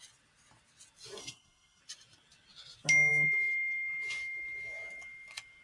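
A single chime about three seconds in: a short lower tone and a clear high ringing tone that fades slowly over two to three seconds. Faint rustles of paper and pen come before it.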